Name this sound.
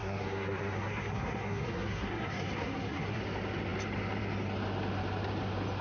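diesel engine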